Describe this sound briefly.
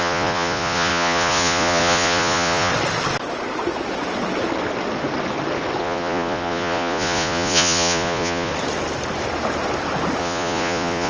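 Steady rushing of a shallow river flowing over stones.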